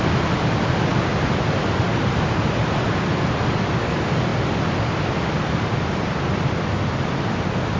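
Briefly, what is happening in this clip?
Colorado River rapids rushing over rocks.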